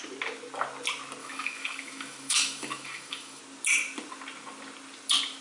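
A person swallowing a sip of a drink and then smacking their lips while tasting it: a few soft wet mouth sounds, then three sharp lip smacks about a second and a half apart.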